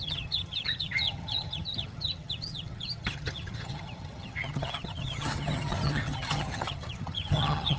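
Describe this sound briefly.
A brood of newly hatched Pekin ducklings peeping in rapid, continuous runs of high chirps.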